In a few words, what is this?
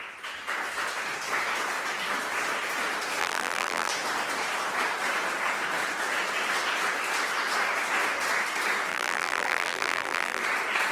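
applause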